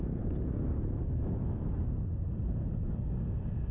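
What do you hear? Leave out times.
Motorcycle engine running steadily while riding along a road, under a heavy low rumble of wind on the microphone.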